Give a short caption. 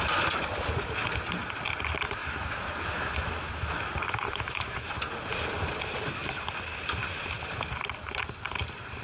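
Sea water washing and slapping against a fishing boat's hull, with irregular short sharp splashes and clicks throughout.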